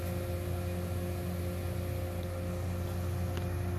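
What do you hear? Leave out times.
Track maintenance train working the rails: a steady, loud mechanical drone with a strong low hum and a couple of steady higher tones, typical of a rail-grinding train as its grinding heads throw sparks.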